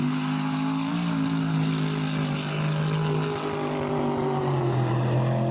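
Mud truck's engine held at high revs as it plows through a mud pit, with a constant hiss of mud and water spray. The engine note rises slightly about a second in, then settles lower a few seconds later.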